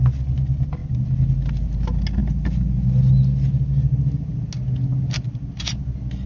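Low, steady rumble of a nearby motor vehicle's engine, swelling and easing, with light metallic clicks of transmission clutch plates being handled and lifted out.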